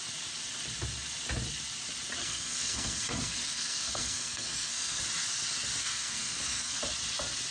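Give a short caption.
Sliced pork sizzling in a hot metal wok.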